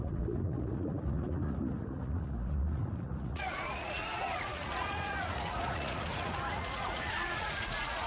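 A muffled, underwater-sounding rumble for about four seconds, then many overlapping voices crying out and shouting over water: people in the sea calling for help after the ship went down.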